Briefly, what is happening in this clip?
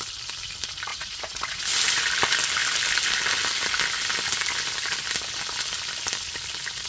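Food frying in hot oil in a pan.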